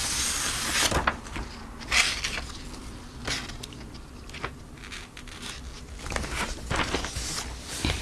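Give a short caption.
Sheets of paper being handled and shuffled, crinkling and rustling with scattered soft clicks and taps.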